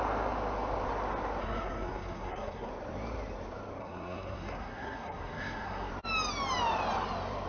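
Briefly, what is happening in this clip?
Triumph Explorer motorcycle engine running under steady wind noise.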